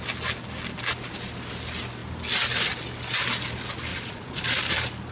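Thin plastic grocery bag crinkling as dull scissors cut through its handle: faint, scattered crackles and snips, with the blades struggling to get through the plastic.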